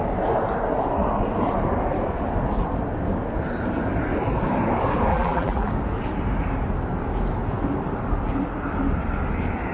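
Steady road traffic: cars passing on a wide slushy avenue, swelling and fading as they go by. Faint footsteps on the snowy pavement tick along at about two a second.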